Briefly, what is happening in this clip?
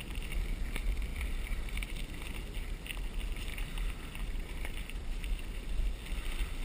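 Bicycle riding along a paved path: steady tyre rumble and wind on the microphone, with scattered small ticks and rattles from the bike.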